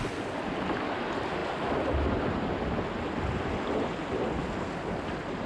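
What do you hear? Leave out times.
Whitewater river rapids rushing steadily, with wind buffeting the microphone.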